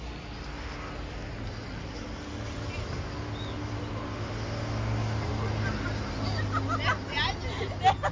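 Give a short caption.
Highway traffic passing, with heavy vehicles' engines giving a low rumble that swells and fades as they go by. Voices come through at times.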